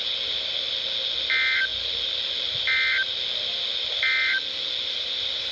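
NOAA weather radio playing three short bursts of SAME data tones, about a second and a half apart, over a steady hiss. This is the end-of-message code that closes the Required Weekly Test broadcast.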